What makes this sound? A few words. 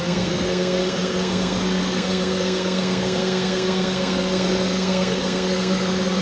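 engraving spindle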